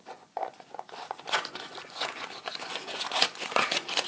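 A clear plastic packaging bag crinkling and rustling as it is pulled from a small cardboard box and handled. A few faint rustles at first, then a busier run of crinkles from about one and a half seconds in.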